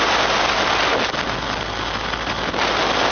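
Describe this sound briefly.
Steady rushing wind buffeting the microphone of a camera carried aloft in flight, with a faint low steady hum underneath.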